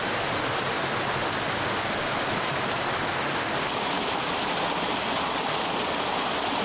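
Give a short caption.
Rushing water: a steady, even wash of running water.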